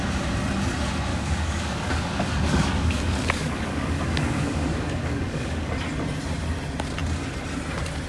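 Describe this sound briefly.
Double-stack intermodal freight train rolling slowly past: a steady low rumble of wheels on rail with a few faint clicks, muffled through a closed car window.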